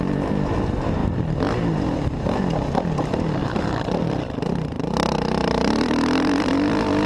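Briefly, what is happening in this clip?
Kawasaki KX450F's single-cylinder four-stroke engine under load on a motocross track, its note climbing and dropping repeatedly as the throttle is opened and shut through corners and straights.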